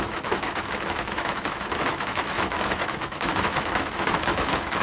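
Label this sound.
rain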